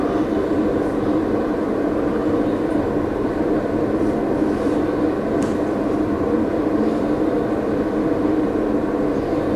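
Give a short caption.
Soda vending machine's refrigeration compressor and fan running: a steady mechanical hum made of several even tones over a low rumble.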